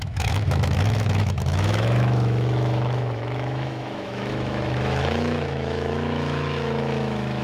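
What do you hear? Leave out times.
Formula Offroad buggy engine revving hard, climbing in pitch and held at high revs with small surges as the throttle is worked.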